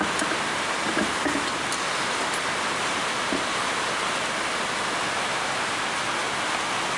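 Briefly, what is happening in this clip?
Rain drumming steadily on a tin roof, a continuous hiss heard from inside the shop.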